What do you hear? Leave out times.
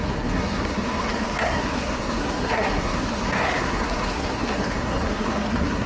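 Fire truck engine idling steadily.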